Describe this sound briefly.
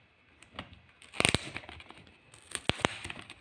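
Plastic courier mailer being handled, crumpled and torn open by hand.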